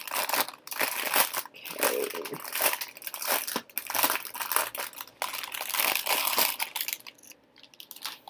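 Clear plastic bag crinkling as hands handle and open it to draw out a cotton bag. The crinkling stops about seven and a half seconds in, leaving a few faint ticks.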